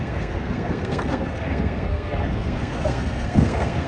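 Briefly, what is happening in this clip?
Harbour ambience: a steady low rumble of motor yachts under way.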